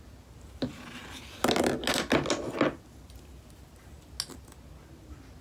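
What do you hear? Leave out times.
Makeup containers being handled.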